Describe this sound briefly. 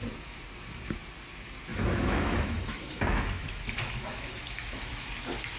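Potatoes and bacon frying in cast-iron pans, a steady sizzle, with a few sharp knocks of cookware and utensils.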